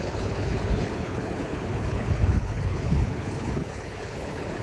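Wind buffeting the microphone in a wavering low rumble, mixed with the noise of road traffic on the seaside road below.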